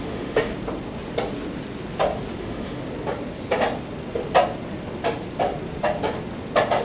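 Irregular light clicks and knocks, about one or two a second, some louder than others: wooden chess pieces being set down and chess-clock buttons being pressed at nearby boards in a playing hall.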